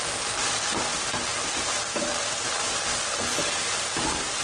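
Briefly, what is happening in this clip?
Chopped okra sautéing in hot oil in a pan.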